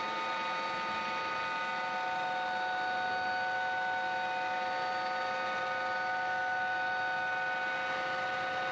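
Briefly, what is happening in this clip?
Helicopter turbine engines and rotor transmission heard from inside the passenger cabin during takeoff and climb-out: a loud, steady whine of several pitches over a rushing noise.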